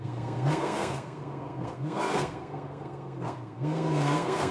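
Chrysler 300's engine and exhaust revved hard three times while driving, each rev sweeping up in pitch and falling back, loud, over a steady lower engine hum between revs.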